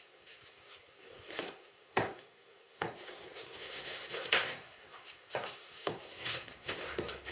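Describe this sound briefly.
Plastic packing straps around a cardboard box being cut through with a knife one after another: an irregular string of sharp snaps and clicks, with the cardboard being knocked and handled in between.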